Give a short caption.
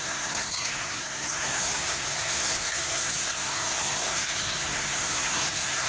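Chicken pieces sizzling steadily in hot oil in a wok as they are sautéed and stirred with a metal spatula, with a few sharp clicks of the spatula against the pan.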